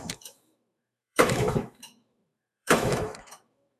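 An Arctic Cat Panther snowmobile's twin-cylinder two-stroke engine is cranked by hand on its recoil pull-starter: three hard pulls, about a second and a half apart, with the spark plug out and a compression gauge on the right cylinder, throttle closed. It is really hard to pull, which the owner puts down to something seized, perhaps in the carb.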